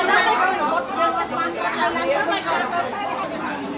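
Several people talking at once: overlapping close-up chatter.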